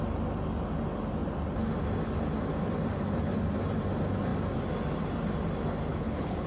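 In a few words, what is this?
aircraft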